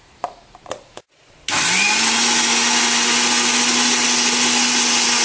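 A few clicks as the lid is pressed onto a small steel chutney jar. About two seconds in, an Indian mixer grinder starts, its motor whirring up to speed and then running steadily as it dry-grinds roasted peanuts with chillies, garlic and ginger. It is switched off right at the end.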